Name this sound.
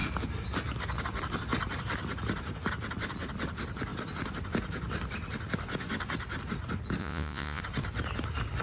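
knife on wood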